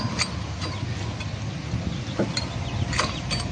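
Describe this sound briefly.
Scattered light metallic clicks and clinks as a new brake pad is worked by hand into a car's front brake caliper bracket, over a low steady hum.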